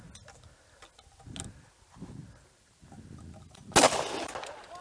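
A single loud shotgun shot about four seconds in, with a short echoing tail. Before it, low wind rumble and movement noise on the microphone.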